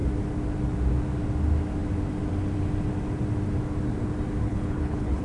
Uniwersytecki Szpital Kliniczny im. Jana Mikulicza-Radeckiego we Wrocławiu
12 April 2020, 15:10